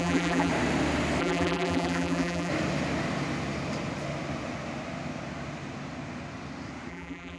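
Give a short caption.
Diesel engines of a Thai 'Sprinter' diesel multiple unit (a British-built Class 158) running under power as it pulls out and passes, with wheel and rail noise over a steady engine hum.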